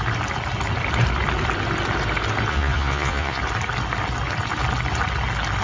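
Meat chunks in a dark sauce simmering in a metal pan: a steady bubbling and crackling.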